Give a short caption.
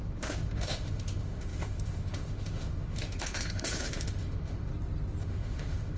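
Small cardboard packaging handled and opened by hand: a few scattered taps and clicks of box and tray.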